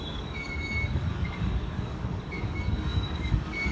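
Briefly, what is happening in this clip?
Freight train of autorack cars rolling slowly past, its steel wheels squealing on and off in high, wavering tones over a low rumble of wheels and couplers, with a few sharp knocks.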